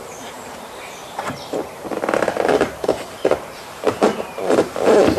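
Scattered clicks, taps and rustling from small plastic trim parts and the removed gear knob being handled and set down around the exposed MX5 shifter. The noises start about a second in and come thicker near the middle and end.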